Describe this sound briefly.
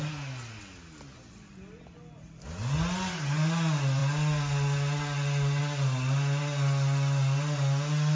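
Husqvarna 395 XP chainsaw revved in three quick blips.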